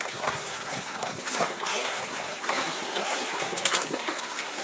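Water lapping and splashing against the side of a small boat, an uneven run of small slaps and trickles.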